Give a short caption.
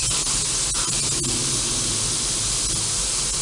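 Minced garlic sizzling in hot oil in a glass pot, a steady hiss.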